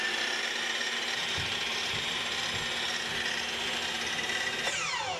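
Makita miter saw running at full speed, then released about five seconds in, its blade winding down with a falling whine.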